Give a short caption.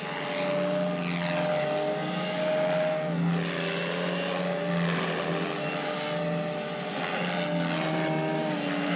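Flex Cap 232 RC aerobatic model plane flying, its motor and propeller giving a steady buzz whose pitch rises and falls with the throttle.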